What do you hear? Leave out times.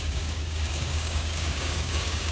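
Steady road and engine rumble heard inside a moving car's cabin, with heavy rain hitting the windshield and tyres hissing on the flooded, wet freeway.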